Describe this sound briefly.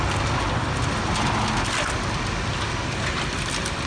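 Water sloshing and splashing lightly in a metal washbasin as a baby monkey is scrubbed with a wet cloth, over a steady low background rumble.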